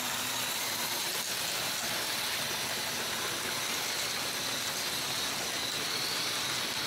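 Model train cars rolling steadily along the track with a steady hissing rumble of wheels on rails, and a few faint clicks along the way.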